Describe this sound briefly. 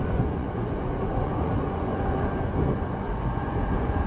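JR E233-7000 series commuter train running at speed, heard from inside the car: a steady rumble of the wheels on the rails and a few scattered sharp clicks from the track. Over this sits the whine of the Mitsubishi IGBT-VVVF inverter and traction motors, several thin tones rising slowly in pitch.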